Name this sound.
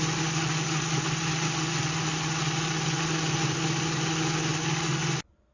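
blender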